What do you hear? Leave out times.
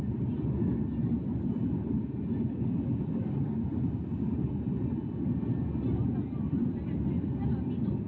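Steady cabin noise of a jet airliner in flight: the low, even rumble and rush of engines and airflow, unchanging throughout.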